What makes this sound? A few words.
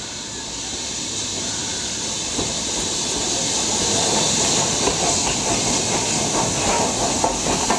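steam locomotive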